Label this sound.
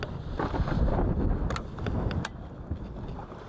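boat engine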